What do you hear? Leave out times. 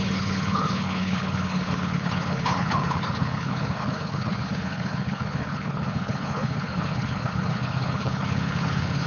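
Woodmizer LT15 Go sawmill.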